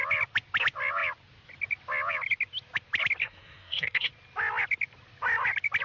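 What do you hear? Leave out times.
Quail calling: a fast, nearly unbroken run of short, repeated calls, several overlapping.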